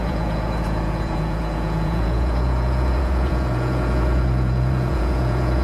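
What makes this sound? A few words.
boat engine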